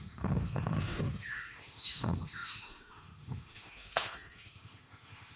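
Birds chirping: a string of short, high-pitched notes, the loudest and most clustered a little past halfway, over a low rumbling background.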